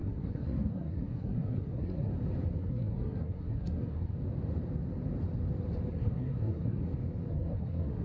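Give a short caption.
Airbus A321 cabin noise heard from a window seat over the wing on approach with flaps extended: a steady roar of engines and airflow, with a faint steady tone running through it.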